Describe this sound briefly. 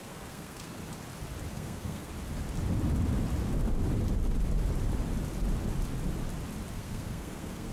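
Steady rain with thunder rumbling.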